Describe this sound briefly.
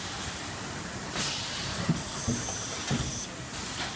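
Automatic high-frequency PVC welding machine cycling: a steady machine din with repeated knocks and clanks from the press and table, and several hissing releases of compressed air.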